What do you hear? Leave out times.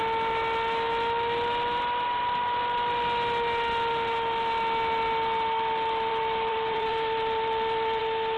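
Homemade CNC mill's router spindle whining steadily at high speed as it engraves lettering into a wooden board.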